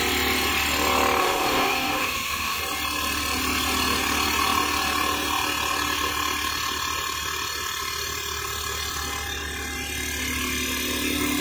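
CNC wood lathe running and cutting a spinning wood blank into a turned spindle. It gives a steady motor hum under a rough cutting noise, with a tone that comes and goes and shifts in pitch as the cutter works along the piece.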